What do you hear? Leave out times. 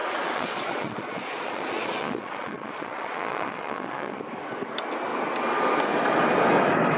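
Boeing 757-2K2's twin Rolls-Royce RB211 turbofan engines on final approach, a steady roar with a high fan whine.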